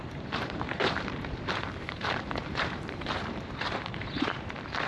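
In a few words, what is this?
footsteps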